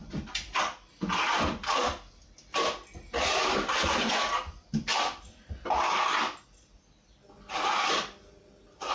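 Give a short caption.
Steel plastering trowel sweeping wet Thistle Multi-Finish skim plaster across a wall: a series of irregular scraping strokes, about a dozen, with short pauses between them.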